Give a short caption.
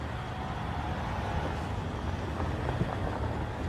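A minibus driving past on the road.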